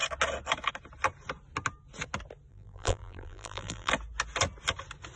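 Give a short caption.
Irregular clicking and rattling from a 2016 Honda Civic's automatic gear shifter and its shift lock release as they are worked by hand to free the lever from park.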